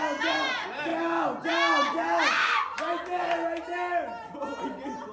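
A group of people shouting and calling out together, overlapping high-pitched voices, loudest about one and a half to two and a half seconds in and easing off toward the end.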